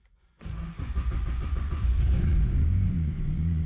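Mazda Miata inline-four engine cold-starting: a short burst of cranking about half a second in, catching at once and settling into a steady fast cold idle. It starts fairly decently when cold.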